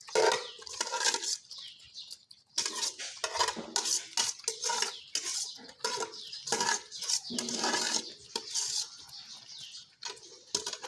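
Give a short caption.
Several dogs eating rice from a shared enamelled metal plate: dense, irregular clicks and clinks as their muzzles and teeth knock against the plate while they eat.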